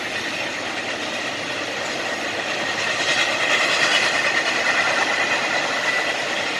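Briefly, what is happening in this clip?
A freight train rolling past, its wheels clattering over the rails, with a thin high ringing tone over the rumble.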